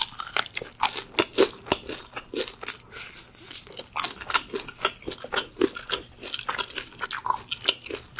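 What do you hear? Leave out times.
Close-miked biting and chewing of crispy seasoned fried chicken, with many sharp crunches and crackles of the coating.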